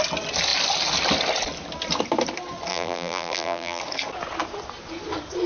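Hands swishing and rubbing chili peppers in a metal bowl of water, splashing and trickling, with a few sharp knocks against the bowl.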